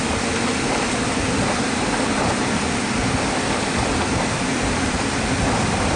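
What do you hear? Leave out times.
Cabin noise of a McDonnell Douglas MD-83 taxiing.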